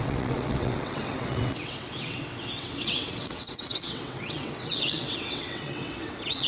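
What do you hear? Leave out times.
Songbirds singing in spring woodland.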